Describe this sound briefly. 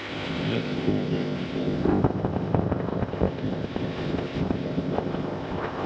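Wind buffeting the microphone on a moving motorcycle, a steady loud rush, with the motorcycle's engine and road noise underneath.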